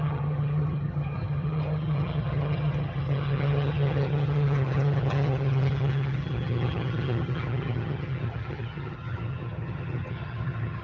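A formation of about a dozen piston-engined warbirds passing over the airfield: many engines blend into one loud, steady drone, and a few fainter pitches sag slightly as the aircraft go by.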